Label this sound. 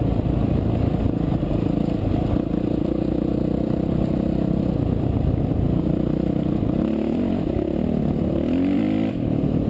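motorcycle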